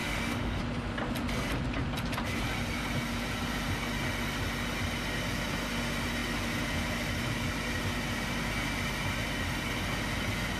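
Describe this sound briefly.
A Gregoire 106 grape harvester's diesel engine runs steadily under load while the machine empties and lowers its grape hopper.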